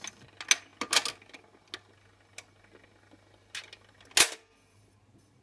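Bush SRG 91 radiogram's record changer cycling at the end of a record: a series of sharp mechanical clicks and clunks as the tonearm lifts and swings back, the loudest clunk about four seconds in. A faint steady low hum runs underneath.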